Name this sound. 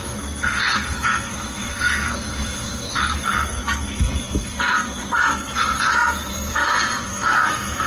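heron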